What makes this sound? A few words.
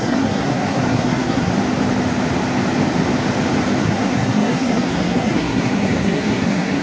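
river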